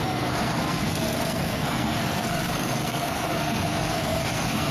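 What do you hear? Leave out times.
Small go-kart engines running around the track, their pitch rising and falling as the karts speed up and slow down.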